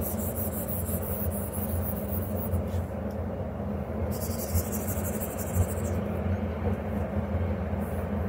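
A stylus and fingertips rubbing and tapping on the screen of a Huion Kamvas Pro 19 pen display, over a steady low hum.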